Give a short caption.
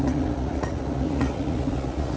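A vehicle engine running steadily, with scattered light clinks and knocks of outdoor setup work.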